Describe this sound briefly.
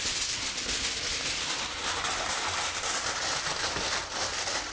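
Aluminium foil crinkling and crackling steadily as hands press and crumple it down over a roasting tray.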